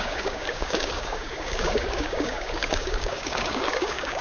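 Strong river current rushing and gurgling around a wading angler's legs, with small splashes throughout.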